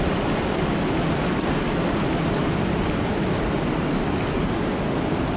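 Steady wind and rain, an unbroken low rush, with a few faint ticks of individual drops.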